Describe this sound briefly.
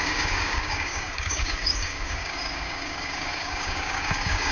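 Go-kart engine running at speed, heard from the driver's seat, its pitch falling and rising again as the kart slows for corners and accelerates out of them, over a heavy low rumble.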